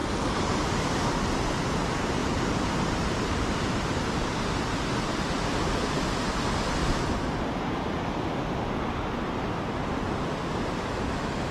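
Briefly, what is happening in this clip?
Ocean surf breaking and washing up a sandy beach: a steady, unbroken rush.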